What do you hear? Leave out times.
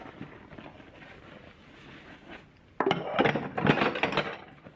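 Ceramic dishes being washed by hand in a stainless steel sink: bowls and plates clink and knock against each other in a handful of bursts, with softer handling sounds between.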